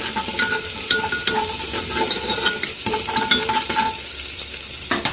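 Chopped garlic and ginger with cumin and mustard seeds sizzling in hot oil in a pressure cooker, stirred with a spatula that scrapes and clicks against the pot. A sharper knock comes near the end.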